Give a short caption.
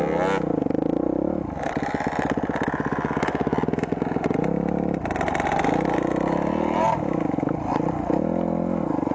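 Enduro motorcycle engine running under load, its revs rising and falling again and again as the throttle is worked, with occasional sharp knocks and clatter.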